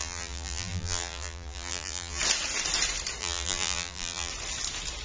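Plastic wrapper of a biscuit packet crinkling and rustling as it is cut open with a knife, with a soft knock about a second in.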